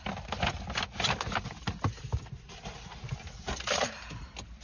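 Wind buffeting the microphone with a steady low rumble, broken by many short clicks and rustles of hair and hands brushing against the phone.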